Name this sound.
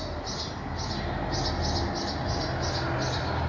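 chirping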